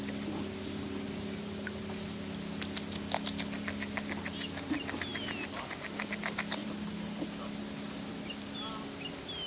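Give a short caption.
A beaver chewing on a stick, with small crunches, over a steady low hum.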